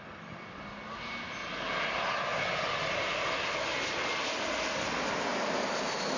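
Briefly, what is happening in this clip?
Airbus A321-200 jet airliner on landing approach, passing low overhead.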